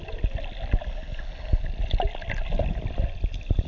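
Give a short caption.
Scuba divers' exhaled bubbles gurgling and crackling, heard underwater.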